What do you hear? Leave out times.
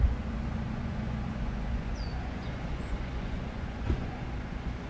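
Outdoor ambience with a steady low rumble and a few short, high, falling bird chirps.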